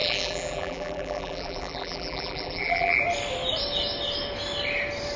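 Birds chirping over a steady held tone, in a pattern that repeats about every four and a half seconds, like a looped ambient soundtrack of birdsong.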